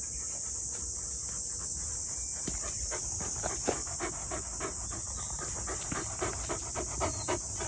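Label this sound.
dog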